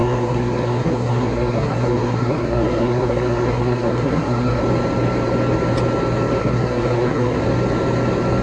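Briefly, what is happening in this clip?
Built-in blower fan of a 20-foot Gemmy airblown nutcracker inflatable running steadily as it inflates the figure. It gives a constant hum with a thin whine that slowly rises in pitch.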